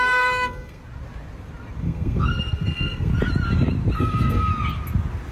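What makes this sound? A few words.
car horn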